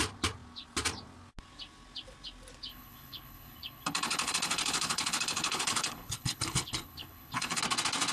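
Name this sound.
welding and grinding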